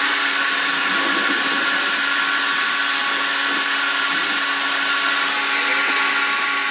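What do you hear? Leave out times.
Electric Kärcher pressure washer running with a steady motor hum, and the hiss of its jet blasting concrete paving.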